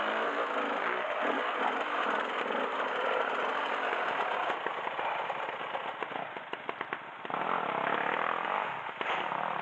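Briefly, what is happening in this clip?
KTM off-road motorcycle engine running at low trail speed, revving up and down in short bursts.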